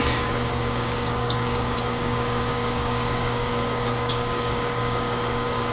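Steady electrical mains hum, with a few faint, short clicks.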